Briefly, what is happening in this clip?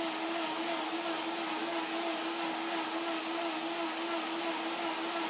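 Countertop blender motor running as it blends a banana into pumpkin seed milk.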